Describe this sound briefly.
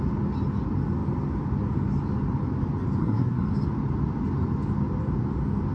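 Steady rumble and hum inside the cabin of a Boeing 737 MAX 8 taxiing, its CFM LEAP-1B engines at idle.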